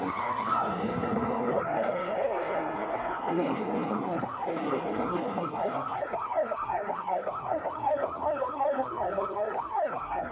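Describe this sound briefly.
Vehicle driving at speed with tyre and engine noise.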